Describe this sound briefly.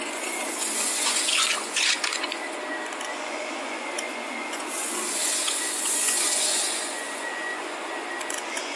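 Shark upright vacuum cleaner running on carpet: a steady motor drone with a thin high whine, broken several times by surges of crackling rattle as grit and fine dirt are sucked up.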